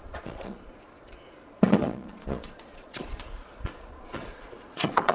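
Footsteps and a series of sharp knocks and clicks from tools being handled, about half a dozen, with the loudest knock about two seconds in and a quick cluster near the end.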